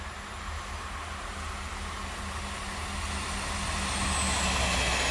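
Diesel locomotive hauling a freight train, approaching and passing close by. Its low engine drone grows steadily louder, and wheel and rail noise swells to a peak as it draws level near the end.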